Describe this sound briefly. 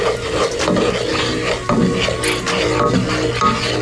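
Wooden spoon stirring, scraping and knocking against a nonstick pot, with curry powder and spices frying in hot oil and sizzling lightly. The strokes come in quick succession.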